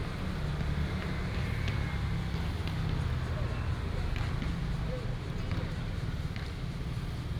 Shanghai Rd., Pingzhen Dist. - Basketball court
Basketball court, Traffic sound